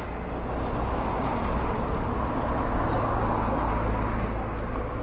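A motor vehicle passing on the road beside a walking crowd. Its engine and tyre noise swells to a peak about two and a half to three and a half seconds in and then eases off, over a low murmur of voices.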